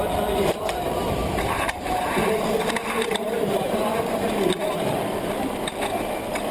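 Competition robot's electric drive motors and gearboxes whining, the pitch rising and falling as it drives and turns, with wheels rolling on carpet and a few sharp knocks.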